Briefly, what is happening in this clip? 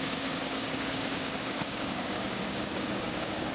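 Old combine harvesting corn: engine and machinery running steadily, a constant low hum under a loud, even rushing noise.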